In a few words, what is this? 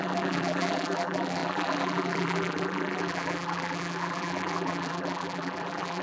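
background noise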